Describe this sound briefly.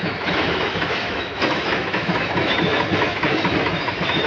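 Flywheel-driven mechanical punch presses (power presses) running, a loud continuous clatter of press strokes stamping rings out of sheet-metal plate.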